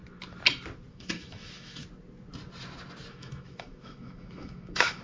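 A few faint scattered clicks and handling sounds, then near the end two sharp clacks less than half a second apart: a Canon 5D Mark II DSLR's shutter firing for a shot.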